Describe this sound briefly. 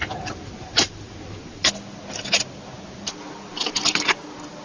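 Rusted diecast model car being taken apart with pliers: sharp irregular clicks, short scrapes and the rattle of small metal and plastic parts, coming in scattered bursts.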